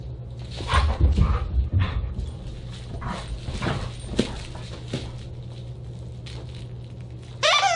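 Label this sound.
dog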